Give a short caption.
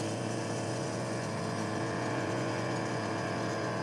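Boat engine running at a steady speed, an even, unchanging drone heard from aboard.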